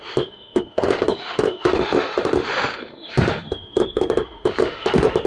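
Fireworks display: a rapid, irregular string of bangs and crackling pops, with a short lull about halfway through. A faint high whistle glides slowly downward underneath.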